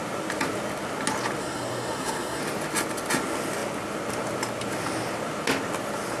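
Cooler mounting spacers being pushed onto the backplate bolts around a CPU socket and snapping into place, giving a handful of faint, sharp clicks, the loudest one near the end.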